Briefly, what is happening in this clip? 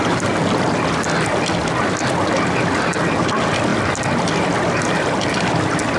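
Ducks quacking in several runs of quick, repeated calls.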